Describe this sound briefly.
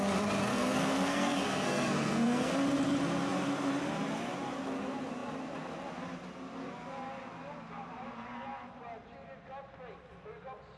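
A pack of rallycross cars racing at full throttle, several engines at once with their notes rising and falling.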